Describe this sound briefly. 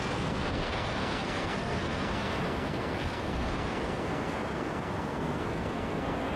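River rapids rushing and churning loudly around a whitewater kayak as it runs down through them, heard up close from the boat.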